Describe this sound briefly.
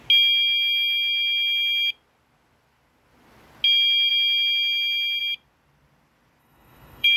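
Piezo buzzer of a pigeon clock's anti-theft alarm sounding in a repeating on-off pattern.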